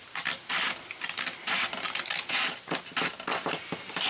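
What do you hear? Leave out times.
Scissors cutting through cardstock: an irregular run of short, crisp snips with light paper rustle.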